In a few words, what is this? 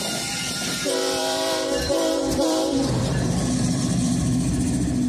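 freight train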